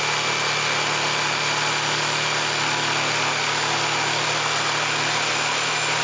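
Corded jigsaw with a thin blade cutting a curve through an inch-thick pine decking board, its motor running steadily under the blade's cutting noise. The low hum drops away near the end as the cut finishes.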